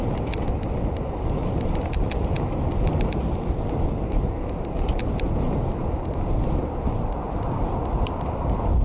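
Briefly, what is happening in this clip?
Wind rushing over the microphone of a bicycle riding at speed, with a low rumble from the tyres on the road and scattered light clicks.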